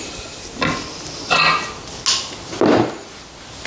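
Metal clunks and clinks of a milling vice's handle being pulled off the screw's hex end and set down on a steel trolley: about four separate knocks, one with a short metallic ring, the loudest about three seconds in.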